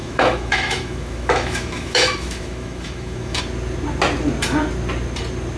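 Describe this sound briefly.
Metal hand tools clicking and clinking against a snap ring and the steel parts inside a Lexus LS 460's 8-speed automatic transmission as the stiff snap ring is worked out.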